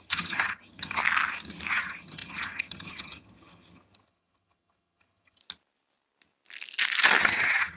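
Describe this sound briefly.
Handfuls of dry soap curls being squeezed and rustled between the hands, a crisp crinkling crunch that comes in repeated squeezes.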